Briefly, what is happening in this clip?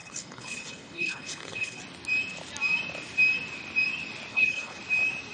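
Freight train passing.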